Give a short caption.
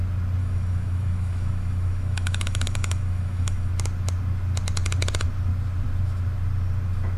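Steady low hum.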